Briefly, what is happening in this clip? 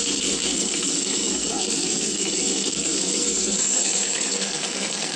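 Pathex Model C 9.5mm film projector running on its electric motor: a fast, steady mechanical clatter from the single-pin claw pulling film through the gate.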